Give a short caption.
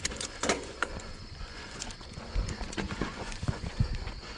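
Mountain bike climbing a stony dirt trail: tyres crunching over small rocks while the bike rattles and knocks irregularly.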